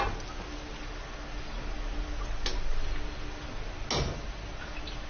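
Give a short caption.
Metal scoop stirring and scraping dry sticky rice in a wide metal pan as the rice is dry-toasted over a gas flame: a few sharp scrapes and clinks.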